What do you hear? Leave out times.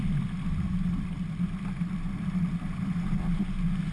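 Albacore sailing dinghy driving fast through choppy water in strong wind: a steady low rumble of wind and water rushing past the hull, with scattered small knocks and spray hits.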